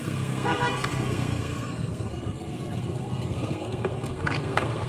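A motor vehicle engine runs steadily close by, most like a passing motorcycle. A few light metal clicks come near the end as a scooter's rear CVT clutch pulley and belt are pushed onto the shaft by hand.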